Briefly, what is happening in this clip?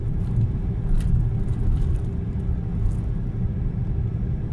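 4-tonne truck driving at highway speed, heard inside the cab: a steady low rumble of engine and road noise with a steady hum over it.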